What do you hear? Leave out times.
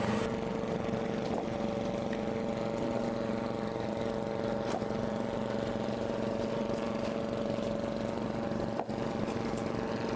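An engine runs steadily at a constant speed, a loud, even hum with a few faint knocks or clunks along the way.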